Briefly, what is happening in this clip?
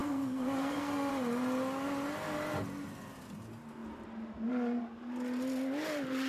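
Supercharged 3.5-litre V6 of a Lotus Exige rally car driven hard.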